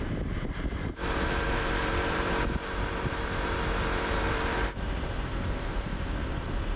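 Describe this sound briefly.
Wind buffeting the microphone over the engine and road noise of a Honda scooter riding at speed, in several spliced stretches.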